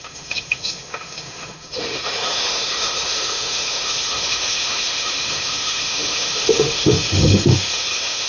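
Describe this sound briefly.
Pieces of raw meat sizzling in hot oil with chopped onion in a pot, with the wooden spoon stirring and knocking. Light clicks come first.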